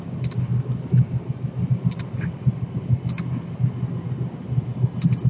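Computer mouse clicking: four pairs of quick, sharp clicks spaced a second or more apart, over near silence with a faint low hum.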